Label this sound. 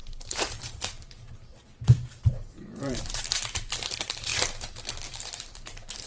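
card pack wrapper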